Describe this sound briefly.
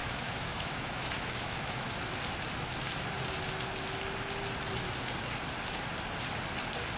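Steady rain on an iron roof, with many separate drops ticking.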